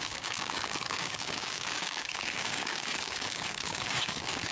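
Clear plastic Happy Meal toy bag crinkling and crackling steadily as hands work it open, dying down to a few scattered crackles after about five seconds.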